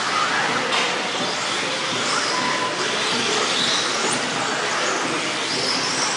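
Several 1/10-scale electric 4WD RC buggies racing: their motors and drivetrains whine, rising and falling in pitch as they speed up and slow down, over a steady hiss of tyres on the dirt, with a couple of sharp clicks.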